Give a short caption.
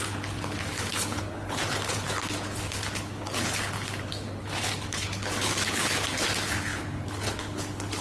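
Vacuum-sealed plastic food bags crinkling and crackling in quick, irregular bursts as they are handled and packed into a wire basket, over a steady low hum.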